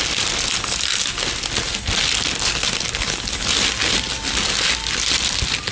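Parcel packaging crinkling and tearing as it is unwrapped by hand, in irregular rustles.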